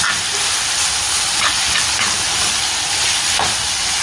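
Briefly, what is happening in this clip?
Chopped onion and flaked fish sizzling in a frying pan while a metal spoon stirs and scrapes, with irregular sharp clinks of the spoon against the pan.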